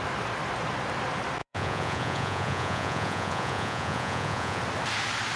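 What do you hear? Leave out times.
Steady rain falling, picked up through a plastic bag over the microphone.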